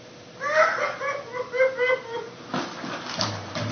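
A 31-week-old baby giggling in a quick run of short, high-pitched bursts, followed by light clicks and knocks as the baby walker moves against the toys.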